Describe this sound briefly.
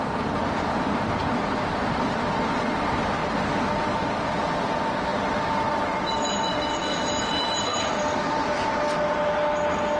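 Steady Manhattan street traffic noise heard from a moving bicycle.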